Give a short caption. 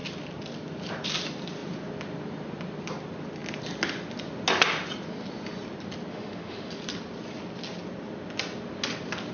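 Steel knife crunching and scraping through a crisp baked puff-pastry sheet for mille-feuille, drawn along a metal ruler, with scattered crackles and a few louder crunches.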